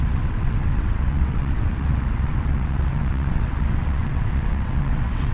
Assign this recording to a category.
Soundscapes > Urban